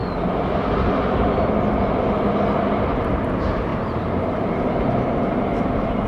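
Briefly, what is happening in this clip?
CN diesel freight locomotive drifting slowly toward the listener, its engine running with a steady low drone.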